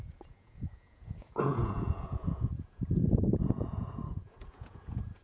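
A man's heavy, excited breathing: two long, loud, voiced exhales, each about a second long, in the middle of the stretch, with fainter breaths around them.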